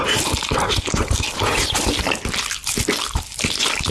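Biting into and chewing crispy fried chicken, recorded close to an ASMR microphone: a rapid run of many short crunches.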